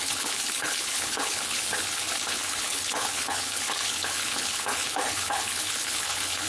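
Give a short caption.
Sliced onions sizzling in hot oil in a metal kadai as they are sautéed, starting as they go into the pan.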